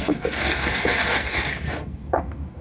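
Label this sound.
plastic bag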